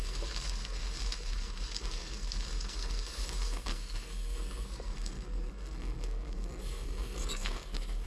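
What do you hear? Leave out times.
Wind rumbling on a handlebar-mounted camera's microphone over the rolling noise of a road bike, with scattered short ticks of grit and jolts from a rough gravel track.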